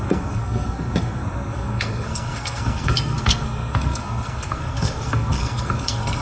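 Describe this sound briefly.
Home cooking sounds: a wooden spatula scraping and stirring noodles in a nonstick pan, and a knife cutting cabbage on a wooden board, with scattered knocks and clicks over a steady low hum.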